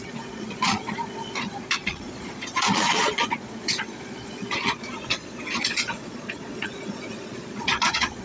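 A JCB 3DX backhoe loader digging: sharp metallic clanks and clinks from its bucket and boom linkage about once a second, loudest about two and a half seconds in, over a faint steady engine hum.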